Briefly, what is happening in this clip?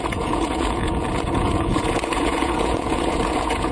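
Mountain bike (a 2010 Specialized Stumpjumper Comp) descending a rough dirt trail, heard through a GoPro camera's housing: a steady rumble of tyres on dirt and rock, with the bike rattling and knocking over bumps.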